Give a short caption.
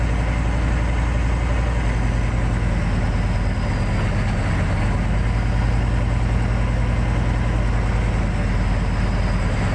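Running noise of a 1999 GMC 3500 pickup with a 6.5 turbo diesel, heard from under the truck by the rear axle: a loud, steady low drone from engine and drivetrain over tyre and road noise. The drone shifts in pitch a few times.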